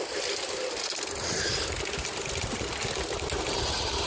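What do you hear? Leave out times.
Bicycle being ridden on a rural track: steady tyre and frame noise.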